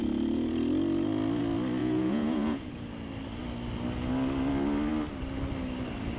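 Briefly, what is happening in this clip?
Sherco 300 SEF Factory's single-cylinder four-stroke enduro engine heard onboard while riding, its pitch rising and falling as the throttle is opened and closed, with several louder bursts of acceleration.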